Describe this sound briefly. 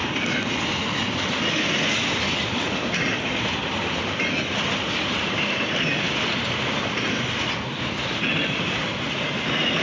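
Double-stack intermodal container train rolling past: steel wheels running on the rails of the passing well cars, a loud, steady rolling noise.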